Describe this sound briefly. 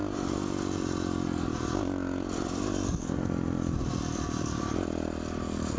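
Small dirt bike's Piranha 140cc single-cylinder four-stroke engine running under way, its pitch rising and falling again and again as it revs up and shifts through the gears.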